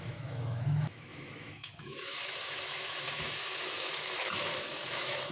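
Small pieces of boneless chicken sizzling in a pan over a low flame, their cooking liquid dried off. A spatula scrapes and stirs through them from about halfway in.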